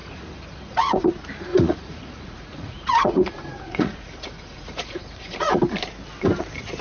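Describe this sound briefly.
Short, scattered farmyard animal calls.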